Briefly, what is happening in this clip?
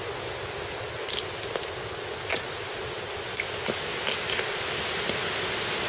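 Scattered small, sharp clicks and ticks from a Lone Wolf Harsey T2 Ranger hunting knife cutting through a deer carcass's meat and tendons by hand, over a steady background hiss.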